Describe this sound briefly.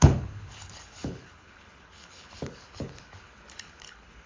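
Thuds and knocks of a large sturgeon head being moved and set down in a wide basin.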